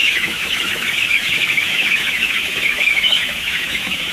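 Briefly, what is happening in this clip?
A huge flock of young chicks peeping all together in a steady, dense chorus of high chirps.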